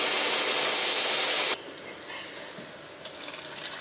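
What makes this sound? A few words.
blender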